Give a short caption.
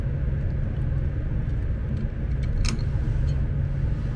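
Scattered light clicks and clinks of a hand wrench with an extension working on metal screws at a power wheelchair's motor-gearbox mount, over a steady low hum.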